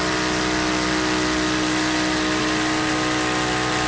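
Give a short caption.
Super Stock garden pulling tractor's engine running flat out under load while it drags a weight-transfer sled.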